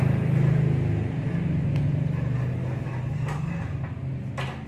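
A motor engine running steadily, easing off a little about a second in. A few sharp knocks sound over it in the second half.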